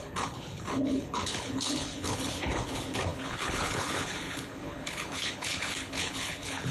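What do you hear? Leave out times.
Paper scissors snipping through a large sheet of pattern paper in an irregular run of cuts, with the paper rustling and crinkling between snips.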